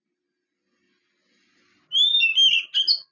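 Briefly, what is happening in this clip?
Young oriental magpie-robin singing, a juvenile just starting to sing: two short phrases of gliding whistled notes mixed with clicks.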